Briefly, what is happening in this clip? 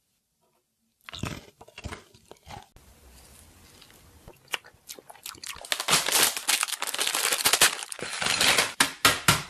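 Cookies crushed inside a plastic zip-top bag with a wooden rolling pin.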